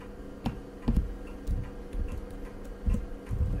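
A handful of scattered, separate clicks from a computer keyboard and mouse as a short number is typed into a field, over a faint steady hum.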